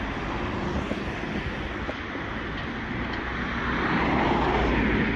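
Road traffic noise with a vehicle passing close by, swelling louder about four seconds in and then fading.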